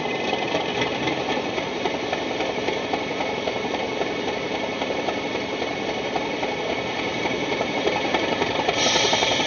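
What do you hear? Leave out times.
Loksound 5 sound decoder playing Jamie Goodman's Class 37 diesel sound through a small EM1 speaker in a stationary model locomotive, running its long cold-start sequence.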